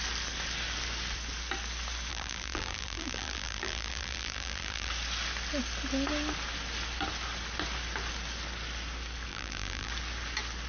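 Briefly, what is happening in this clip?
Chopped bacon and sliced garlic sizzling in an electric skillet, a steady hiss, while a wooden spoon stirs them, with a few sharp clicks along the way.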